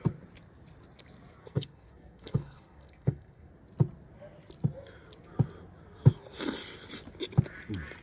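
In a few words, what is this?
chewing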